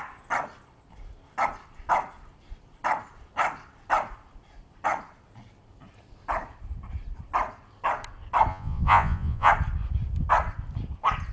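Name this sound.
dog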